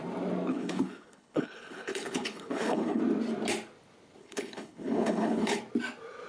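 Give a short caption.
Plywood drawer pushed and pulled open and shut several times on metal telescopic drawer slides.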